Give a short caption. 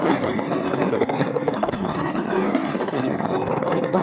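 Passenger train running at speed, heard from the coach side: a steady rush of wheel and track noise mixed with wind rushing over the microphone.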